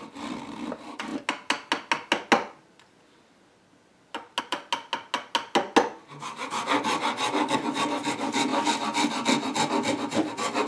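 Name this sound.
wood rasp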